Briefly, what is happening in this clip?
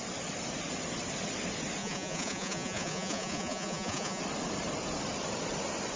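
Steady, dense rush of ocean surf and washing seawater, swelling and easing slowly.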